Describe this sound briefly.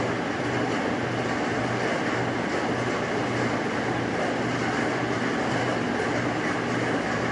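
Steady machine hum and whir with a low, evenly pulsing drone, unchanging throughout.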